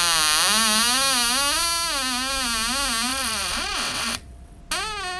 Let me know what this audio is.
Sound effects > Objects / House appliances
I recorded a noisey squeaking wardrobe door hinge using a ZOOM H4 digital recorder.